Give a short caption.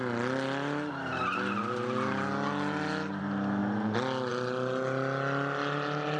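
Historic rally car engines accelerating hard through the gears: the engine pitch climbs steadily, drops at each gear change and climbs again, several times over.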